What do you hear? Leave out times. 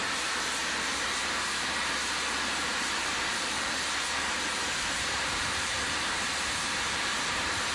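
Steam hissing steadily from LSWR T3 4-4-0 No. 563 as it stands in steam.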